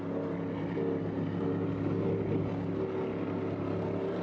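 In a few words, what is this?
motorboat engine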